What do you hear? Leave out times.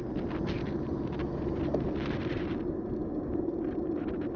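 Traffic and riding noise heard from a bicycle while cycling on a busy road.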